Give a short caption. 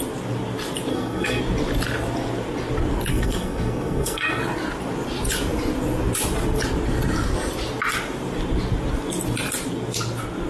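Close-up chewing and mouth sounds of people eating rice and mutton curry by hand, with frequent small clicks.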